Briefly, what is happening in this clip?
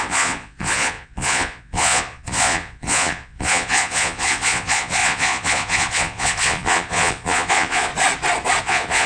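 A metal hand file rasps back and forth over the welded seam of a green 3D-printed plastic IOM model yacht hull, smoothing the joint between printed sections.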